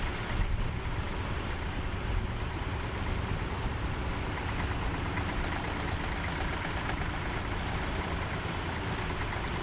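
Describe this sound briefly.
Bukh Juno tractor's diesel engine running steadily under load while pulling a plough.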